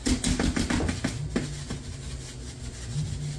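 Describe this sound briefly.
A plastic container and its lid being handled.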